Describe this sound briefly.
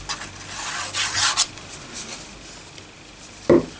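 Paper and cardstock being handled and rubbed over a craft mat.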